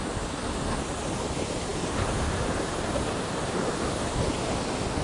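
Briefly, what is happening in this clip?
Steady outdoor rushing noise, even throughout, with a rough low rumble underneath.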